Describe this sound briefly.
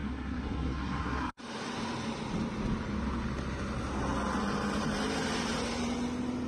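Motor vehicle engines running, their pitch rising and falling slowly.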